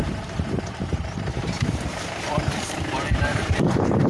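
Cabin noise inside a jeep on a rough dirt road: a steady low engine and road rumble with irregular knocks and rattles as the body jolts over the bumps.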